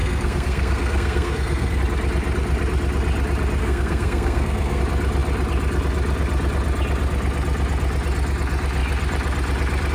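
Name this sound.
motorcycle engine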